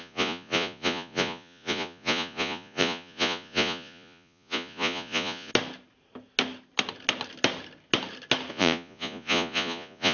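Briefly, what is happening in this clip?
Soft-faced mallet tapping on a Hardinge lathe collet closer assembly.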